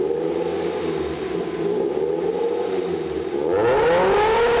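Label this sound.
car exhaust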